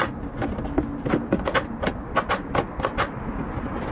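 About a dozen sharp, unevenly spaced plastic clicks and taps as the pop-up headlight pods on a Tamiya Celica ST165 RC car body are worked down by hand.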